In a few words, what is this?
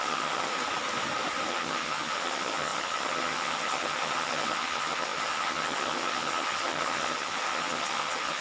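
rain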